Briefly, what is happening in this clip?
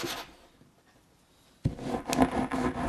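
Stone pestle in a stone mortar crushing and grinding rock salt with toasted mustard and fennel seeds into a seasoning. It starts with a few separate knocks.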